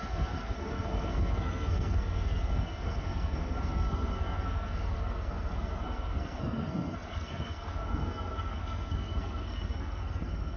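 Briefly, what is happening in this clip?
GB Railfreight Class 66 diesel locomotive's two-stroke EMD engine running as the ballast train pulls away, a steady low rumble with a steady high whine over it, and the wagons rolling on the rails.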